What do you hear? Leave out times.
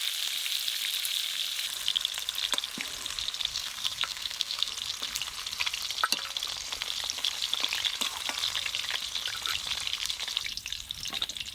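Eel fish pieces rubbed with salt and turmeric sizzling and crackling as they fry in hot oil in a karahi.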